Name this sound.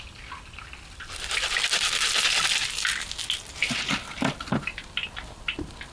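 frying oil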